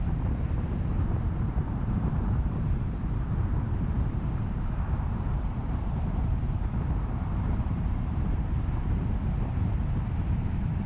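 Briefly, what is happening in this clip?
Steady road and wind noise of a car driving at speed through a road tunnel, picked up by a microphone on the outside of the car. A constant low rumble of wind buffeting the microphone dominates, with a softer rushing above it.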